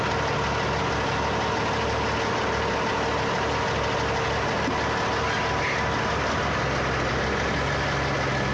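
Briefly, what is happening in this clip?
Heavy diesel engine idling steadily, a low rumble with a steady whine over it.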